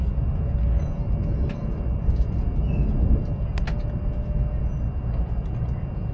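Steady low rumble of a moving vehicle, with a faint steady hum and a few light clicks, one sharper click about three and a half seconds in.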